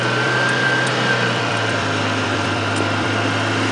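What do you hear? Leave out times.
Engine of a Polaris Ranger 6x6 utility vehicle running under way on a trail.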